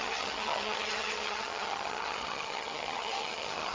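A pack of OK-class racing karts' 125cc two-stroke engines buzzing at speed, heard faintly as a steady drone.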